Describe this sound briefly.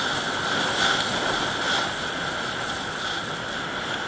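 Motorcycle riding along a road, heard from a camera on the bike: a steady mix of engine and wind noise.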